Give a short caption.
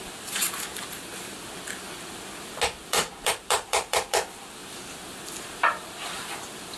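Clothes being hung on hooks to dry.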